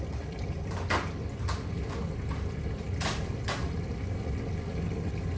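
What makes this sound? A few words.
running water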